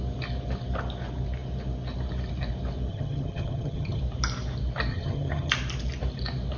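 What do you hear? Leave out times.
Close-up chewing of a mouthful of creamy pasta, with soft wet mouth smacks and small clicks scattered through.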